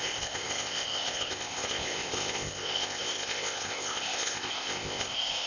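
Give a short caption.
Electric hand mixer running, its twin beaters working thick choux pastry dough in a stainless steel bowl.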